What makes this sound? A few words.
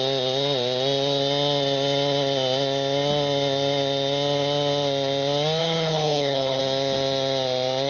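chainsaw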